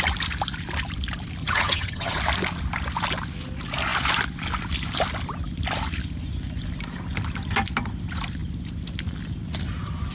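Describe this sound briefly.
Shallow muddy water sloshing and trickling in irregular splashes as someone wades and works with their hands in a flooded ditch, over a steady low rumble.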